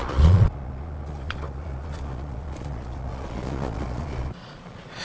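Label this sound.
car engine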